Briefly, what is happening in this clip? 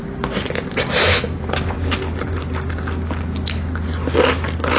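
Close-miked eating by hand: chewing with irregular sharp crunches and mouth clicks.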